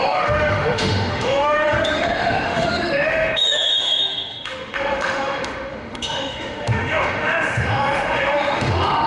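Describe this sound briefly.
Basketball game in a reverberant gym: a ball bouncing on the hardwood floor amid the echoing voices of players and spectators.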